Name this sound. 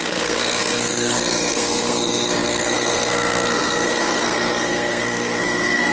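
wood planer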